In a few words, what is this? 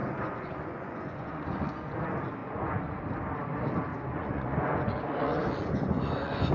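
airplane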